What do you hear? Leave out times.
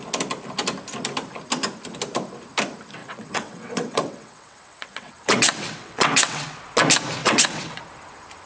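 Wooden siding board knocking and scraping as it is held up and positioned under an eave.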